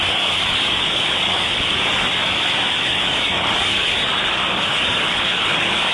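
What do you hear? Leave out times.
Vapour blasting nozzle hissing steadily as it sprays a water and abrasive slurry onto a brake shoe's lining, with a faint low hum underneath.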